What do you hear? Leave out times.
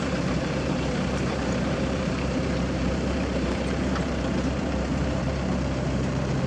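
Diesel engine of a CAT 305.5E2 mini excavator running steadily as the machine drives up to and onto a truck's loading ramps.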